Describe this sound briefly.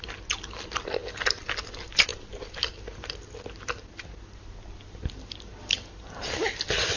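Close-miked mukbang eating sounds: a person chewing and crunching handfuls of rice and chicken curry eaten by hand, with many sharp wet mouth clicks and a few louder bursts of chewing.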